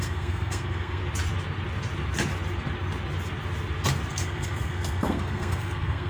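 Hands pulling wires and handling parts inside an opened inverter welding machine: a few scattered light clicks and knocks over a steady low background hum.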